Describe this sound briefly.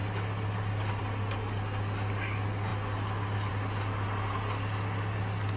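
Car engine idling steadily with a low hum, heard from inside the stopped car's cabin.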